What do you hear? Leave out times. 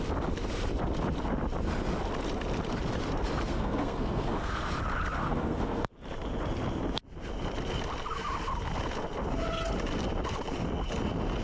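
Wind buffeting the bike-mounted camera's microphone over the rumble and crunch of gravel-bike tyres rolling down a dirt forest road, with small clicks and rattles from the bike.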